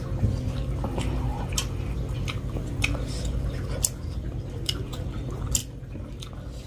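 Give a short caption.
Close-up eating sounds of rice and curry being eaten by hand: many scattered wet clicks and smacks from fingers mixing the food and from chewing, over a steady low hum.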